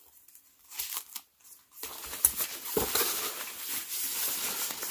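Hands rummaging in a cardboard box, rustling a drawstring bag and crinkle-paper packing. It starts with a few faint handling ticks, and steady rustling sets in a little past one and a half seconds in.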